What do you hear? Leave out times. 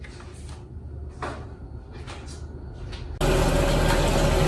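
Scattered light knocks and footsteps.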